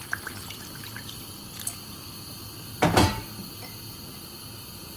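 Water poured from a metal pot onto raw meat chunks in an aluminium saucepan, splashing briefly at the start. About three seconds in there is a single loud knock.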